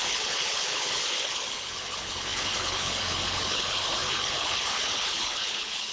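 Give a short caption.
Band sawmill running, its blade cutting lengthwise through a large log.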